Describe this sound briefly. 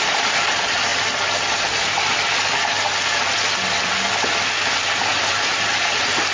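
Raw chicken pieces deep-frying in a pan of hot oil: a steady, dense sizzle.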